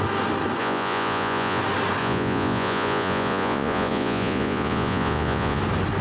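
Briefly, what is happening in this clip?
Steady road traffic noise with vehicle engines running, a low engine hum coming and going.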